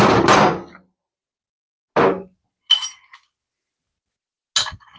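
Hammer blows on a socket held against a bent Briggs & Stratton overhead valve, hammering to straighten the hardened valve, which snaps in two. Two heavy strikes in the first second, a single knock about two seconds in, a short metallic clink around three seconds, and a sharp tap near the end.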